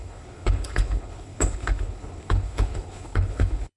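Knobby tire on the Sur Ron's spoked rear wheel being bounced on a concrete floor, a string of thumps two or three a second, to spread fresh tubeless sealant around the inside of the tire and seal the bead. The thumping breaks off abruptly near the end.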